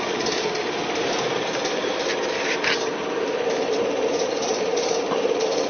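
Home-movie film projector running: a steady mechanical whir with a hum and a light, uneven clicking of the film mechanism.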